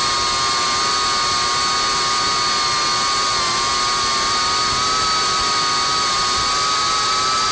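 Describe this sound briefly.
FPV quadcopter's electric motors and propellers whining steadily as heard from on board.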